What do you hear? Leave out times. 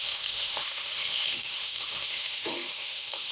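Chopped onions frying in hot oil in a steel pot: a steady sizzle with many small pops.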